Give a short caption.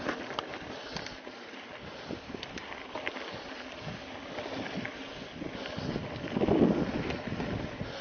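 Mountain bike rolling along a rocky desert dirt trail: wind rushing over the microphone, with the tyres crunching on gravel and small rattles and clicks from the bike.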